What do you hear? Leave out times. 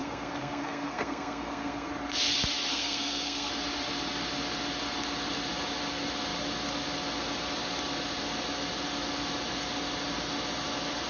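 TIG welding arc on 16-gauge 304 stainless at about 100 amps, DC.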